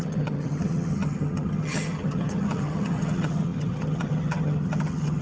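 The VW Lupo 3L's 1.2 TDI three-cylinder diesel running steadily, heard from inside the cabin, with a brief whoosh about one and a half seconds in.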